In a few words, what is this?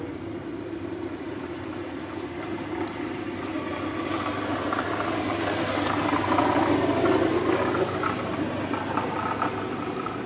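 engine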